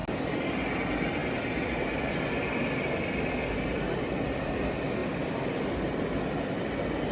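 Steady din of a busy exhibition hall: crowd noise mixed with an even, engine-like rumble.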